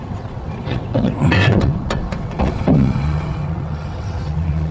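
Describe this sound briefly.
Solar oven's glass lid being opened.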